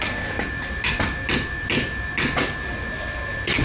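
Sharp, irregular knocks of a hand tool striking bricks, about two a second, with a lull of about a second past the middle.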